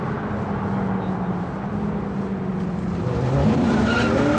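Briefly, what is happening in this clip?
Street cars drag racing, engines at full throttle as they launch and accelerate hard down the strip. Each engine's pitch climbs, drops back at a gear change and climbs again.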